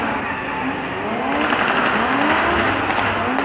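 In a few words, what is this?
stunt vehicles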